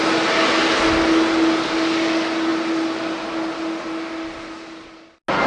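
Jet airliner's engines running as it rolls along the runway: a steady rushing noise with a held hum. It fades out and cuts off about five seconds in, and a different steady outdoor background noise starts.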